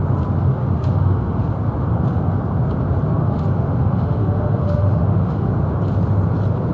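Steady low rumbling outdoor noise, like wind on the microphone, with faint scattered ticks of light rain.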